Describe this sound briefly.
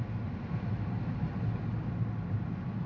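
Car cabin noise while driving at a steady speed: a continuous low hum and rumble of engine, tyres and road, loud and even throughout.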